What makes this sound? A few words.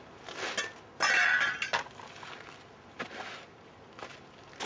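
cordless drill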